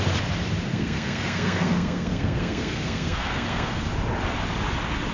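Steady rush of water and wind buffeting the microphone on a powerboat running at speed, its bow throwing up spray.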